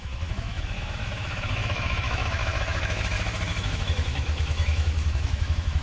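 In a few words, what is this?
vehicle engine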